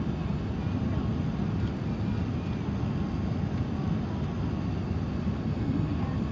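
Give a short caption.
Jet airliner cabin noise on final approach with the flaps extended: a steady, low rumble of engines and rushing air.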